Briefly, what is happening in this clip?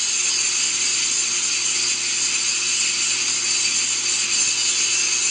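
Angle grinder grinding welded sheet steel, its high-pitched whine loud and rough as the disc bites the metal.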